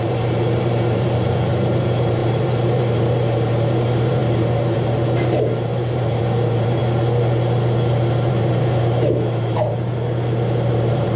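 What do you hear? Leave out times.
Bandsaw running and cutting through a thick block of wood: a steady motor hum under the blade's cutting noise.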